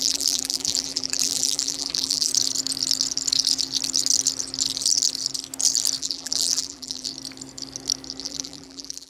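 Hands rubbing and scratching through long hair and over the scalp close to the microphone: a dense, crackly rustle with sharp crackles in it, cutting off abruptly near the end.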